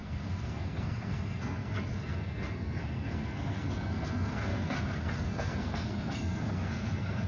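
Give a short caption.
CN freight train's cars rolling past close by: a steady, loud rumble of steel wheels on the rails.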